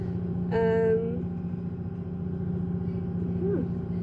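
Steady low drone of a ship's machinery, the constant hum of the vessel's engine or generator heard from inside a cabin. A short held hum of a woman's voice comes about half a second in, and a brief falling vocal sound near the end.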